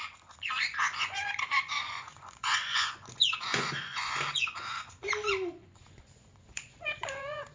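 Indian ringneck parakeet chattering in a run of squawky calls and short gliding notes. It breaks off briefly about five and a half seconds in, then calls again.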